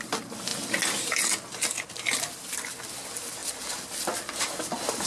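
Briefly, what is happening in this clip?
Goats moving about in a wooden, straw-bedded pen: irregular small knocks, scrapes and rustles of hooves and bodies against boards and straw, a few louder knocks among them.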